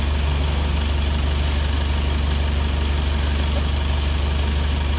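Forklift engine idling steadily: a deep, even hum with no change in speed.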